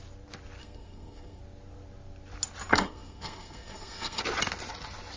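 A small CO2 tyre inflator and a loose metal CO2 cartridge being handled and put away into a fabric tool roll, with one sharp click about three seconds in and a few light clinks near the end, over a steady low hum.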